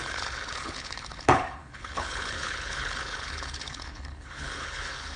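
Pull-string mechanism inside a plush Edward toy engine whirring steadily as its cord winds back in, with one sharp knock a little under one and a half seconds in.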